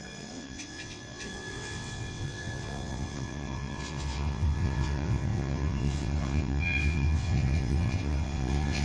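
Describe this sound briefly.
Siemens Avenio low-floor tram moving off past at close range.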